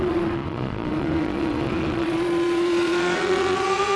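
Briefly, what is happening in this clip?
2013 BMW S1000RR's inline-four engine at high revs under race conditions.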